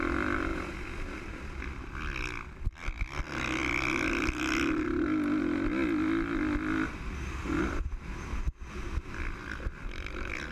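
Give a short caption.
2013 Honda CRF450R's single-cylinder four-stroke engine racing, revving up and easing off over and over as the throttle is opened and shut, heard from an onboard camera with wind rumbling on the microphone.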